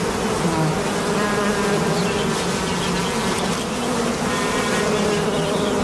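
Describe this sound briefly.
Bumblebees buzzing loudly and steadily around their disturbed nest, several overlapping drones wavering slightly in pitch: the bees are defending the nest.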